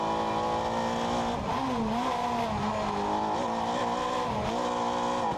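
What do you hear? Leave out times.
Renault Clio R3 Maxi rally car's naturally aspirated 2.0-litre four-cylinder engine driven hard, loud throughout, its pitch repeatedly climbing under acceleration and dropping with gear changes and braking for corners.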